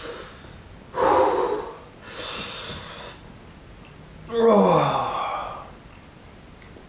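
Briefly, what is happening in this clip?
A man breathing hard and groaning in pain from the burn of a superhot chilli.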